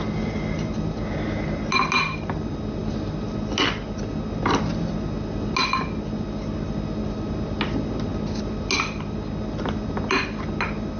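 A metal fork and a white soup spoon clink against a glass bowl: a handful of short, sharp clinks every second or two, some in quick pairs.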